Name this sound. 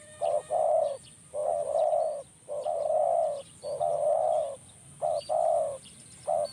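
dove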